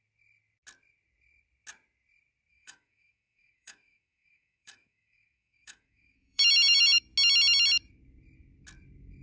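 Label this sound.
telephone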